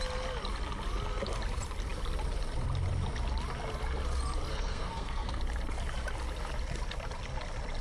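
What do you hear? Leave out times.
Steady running water, a continuous pouring, trickling wash.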